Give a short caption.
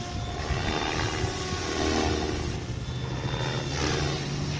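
Electric MSHeli Protos stretched RC helicopter flying with 470 mm main blades at about 2300 rpm head speed, its rotors and motor giving a steady whine.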